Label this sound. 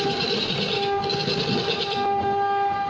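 wood lathe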